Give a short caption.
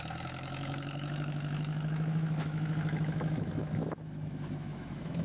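John Deere tractor engine running steadily, its note dipping briefly several times as it takes load while driving onto the pool.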